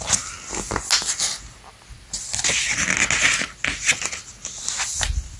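Paper catalog pages being handled and turned by hand: a few crisp snaps of paper, then a longer rustle as a page slides over, then more snaps.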